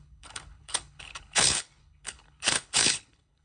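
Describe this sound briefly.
Irregular metallic clicks and clatter as a cordless driver takes out the bolts of a homemade plugging bracket on a two-stroke engine's side cover.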